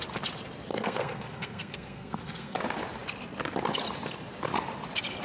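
Tennis ball struck back and forth with racquets in a hard-court rally: several sharp pops, the loudest about a second in.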